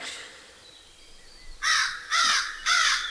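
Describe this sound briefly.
A crow cawing.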